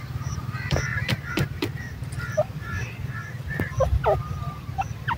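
Grey francolin giving a scattered series of short, sharp calls and brief falling notes, over a steady low rumble.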